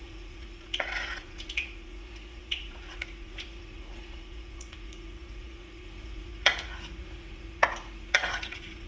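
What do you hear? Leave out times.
A steel spoon stirs soaked tapioca pearls and ground peanuts in a stainless steel bowl, scraping and clinking against the bowl at irregular moments.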